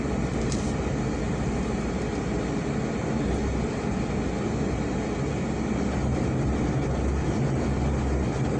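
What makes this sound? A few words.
car interior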